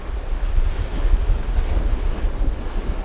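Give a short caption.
Choppy open sea, waves washing and breaking in swells, with wind gusting on the microphone as a low rumble that comes and goes.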